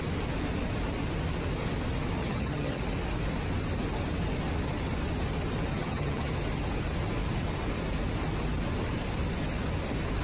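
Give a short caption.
Manufactured-sand plant machinery running: a steady, even noise from the conveyor belts carrying wet sand and the plant equipment around them, with a faint low hum underneath.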